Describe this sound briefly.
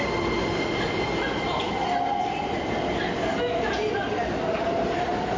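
Keikyu 1000 series stainless-steel electric train pulling out of a station. Its traction motors and inverter whine with tones that bend upward as it accelerates, over a steady rumble of wheels on rail.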